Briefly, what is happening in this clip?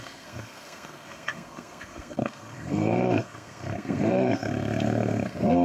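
Lions growling and snarling while feeding on a kill, typical of lions warning each other off a carcass.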